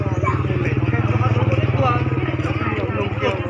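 A motorcycle engine idling steadily, with voices talking over it.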